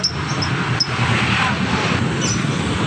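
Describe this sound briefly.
Market ambience: a steady low rumble with background voices, and a few brief high chirps from caged birds.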